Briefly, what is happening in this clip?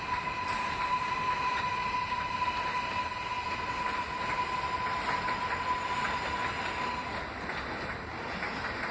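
R143 subway train pulling past at close range as it crosses over onto another track: wheels clattering over rail joints and switch points, with a steady high whine that drops out a few times.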